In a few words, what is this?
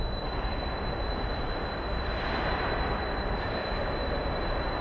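arena ambience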